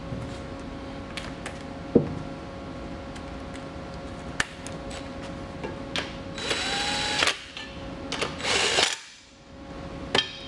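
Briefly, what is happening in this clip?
DeWalt cordless drill running in several short bursts as it drives the bell housing bolts home, each run stopping abruptly. Clicks and knocks of the bolts and tool being handled come in between.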